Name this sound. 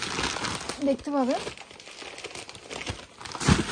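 packaging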